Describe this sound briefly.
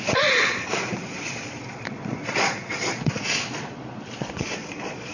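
Feet scuffing and crunching over dry fallen leaves, with scattered short clicks and crackles.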